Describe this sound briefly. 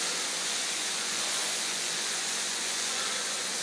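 Steady, even hiss of a Boumatic rotary milking parlour's machinery running.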